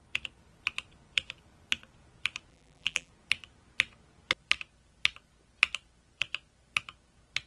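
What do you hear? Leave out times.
Typing on a Tempo by Mode custom mechanical keyboard with Popu linear switches, a POM plate and ABS/PBT Anthracite keycaps: a steady run of keystrokes.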